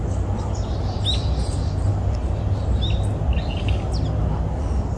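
A few faint, short, high bird chirps scattered through, over a steady low background rumble.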